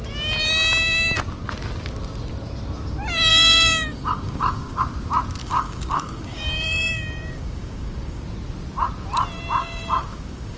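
A tabby-and-white cat meowing, about four drawn-out meows a few seconds apart. Between them come two runs of short, quick chirping notes, about three a second.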